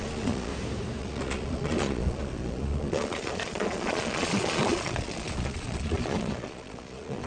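Heavy earthmoving machine's diesel engine running under load while loose stone clatters and tumbles, with a dense rush of sliding rock about halfway through and scattered knocks of stone on stone.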